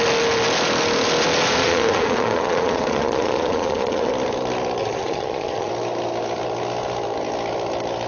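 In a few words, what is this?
engine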